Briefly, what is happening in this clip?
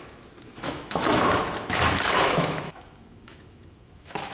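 Wooden slab boards scraping and knocking against each other as they are handled on the stack.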